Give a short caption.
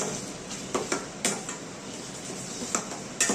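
Chopped onion and tomato frying in oil in a stainless steel pan with a steady sizzle.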